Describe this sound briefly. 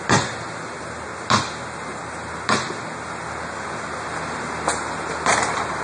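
Basketball shooting practice on a driveway.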